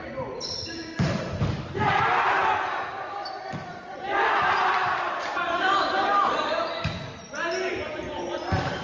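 A volleyball being hit during a rally, several sharp smacks over the ten seconds, the loudest about a second in, with players calling out. Everything echoes in a large gym hall.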